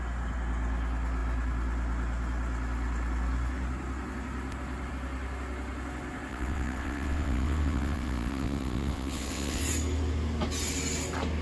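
Class 185 diesel multiple unit running under power as it pulls past close by, a steady low engine drone whose note shifts about six and a half seconds in. Short rushes of noise come near the end as the carriages go by.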